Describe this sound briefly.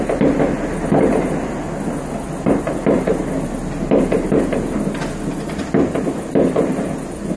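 Fireworks exploding.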